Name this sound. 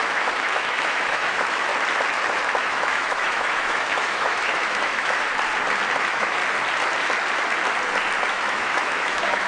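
audience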